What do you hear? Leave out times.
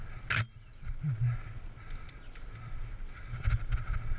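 Mountain bike rolling fast down a dirt forest trail, heard from a helmet-mounted camera: wind buffeting the microphone, tyres on the dirt and the bike rattling over bumps.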